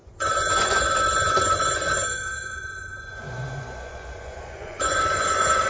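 Telephone ringing: two rings of about two seconds each, the first starting suddenly about half a second in and fading away, the second starting near the end.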